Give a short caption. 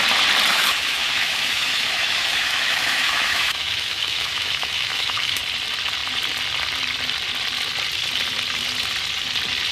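Whole skinned geckos deep-frying in hot oil in a wok.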